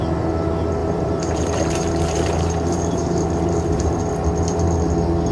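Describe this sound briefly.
A hooked fish splashing as it is scooped up in a landing net and lifted out of the river, with water pouring from the mesh.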